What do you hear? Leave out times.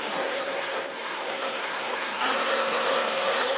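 Hollow-chisel mortiser running and boring a square mortise in a wooden rail, with a shop vacuum hose drawing off the chips.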